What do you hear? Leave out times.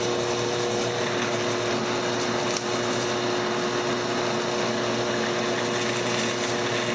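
Drill press running, its twist drill cutting a pilot hole for a 10-24 tap through 3/8-inch mild steel, with a steady hum and a few faint clicks.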